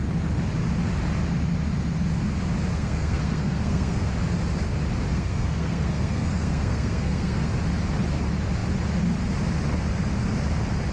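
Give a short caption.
Propeller plane's engine and propeller running steadily in cruise, a constant low drone under loud rushing wind noise on the microphone.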